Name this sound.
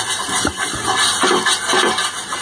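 spatula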